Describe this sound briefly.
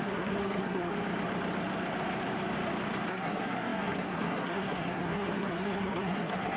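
Farm tractor's engine running steadily while the tractor drives along, heard close up from the driver's seat.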